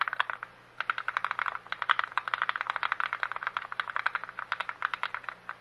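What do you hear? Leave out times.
Fast, continuous typing on the TX66 custom mechanical keyboard after its switches and stabilizers have been lubed: a dense stream of key clacks, broken by a few short pauses.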